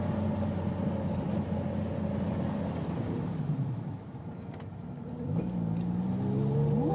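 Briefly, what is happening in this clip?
Triumph GT6's straight-six engine heard inside the cabin, running steadily under way.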